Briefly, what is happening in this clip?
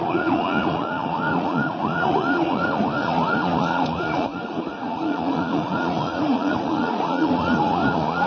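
Ambulance siren yelping in a fast, repeating rise and fall over the noise of a huge crowd.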